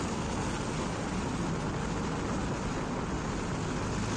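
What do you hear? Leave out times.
Mahindra Yuvo 585 DI tractor's diesel engine running steadily while the tractor drives along a road, heard from the driver's seat.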